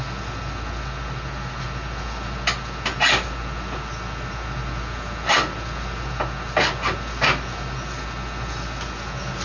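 A handful of short, rasping rubs and scrapes as a hand works at the rim of a scooter's alloy wheel, over a steady low hum.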